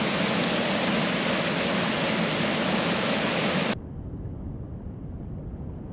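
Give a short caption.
Steady rush of fast-flowing creek whitewater.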